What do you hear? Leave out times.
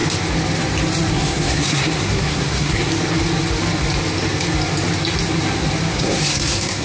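Potato chunks sizzling in shallow oil in a nonstick frying pan.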